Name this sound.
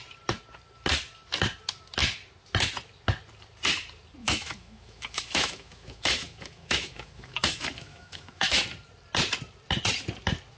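bamboo knocking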